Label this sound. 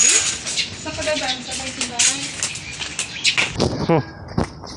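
handling noise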